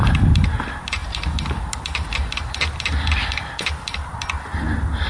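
Irregular light clicks and ticks of handling noise from a handheld camera rig as it is carried forward, with a few low thumps in the first half-second.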